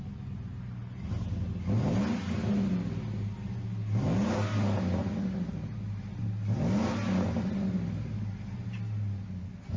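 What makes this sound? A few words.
truck exhaust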